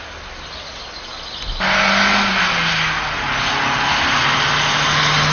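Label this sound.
engine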